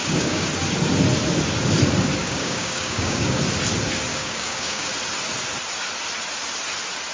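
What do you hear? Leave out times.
Steady rain hiss with thunder.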